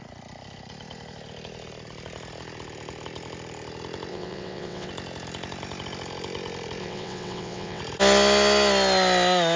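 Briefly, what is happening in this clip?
Husqvarna 460 Rancher two-stroke chainsaw running at high speed, cutting through a log with a steady engine note.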